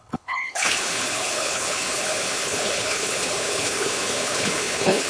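Single-lever kitchen mixer tap turned on about a second in, then water running steadily from the tap into the sink.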